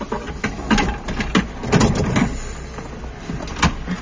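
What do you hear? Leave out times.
Wheelchair frame being lifted and stowed inside a car: scattered clicks, knocks and rattles of the metal frame against the seats and door.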